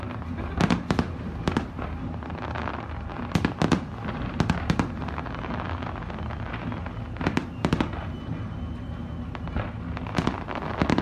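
Fireworks display: aerial shells bursting in repeated clusters of sharp bangs and cracks, several in quick succession at times, over a continuous low rumble.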